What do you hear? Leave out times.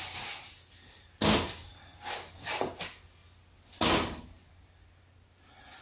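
Wire-shelving basket full of burnt copper wire being knocked and rolled on a concrete floor to shake the ash out.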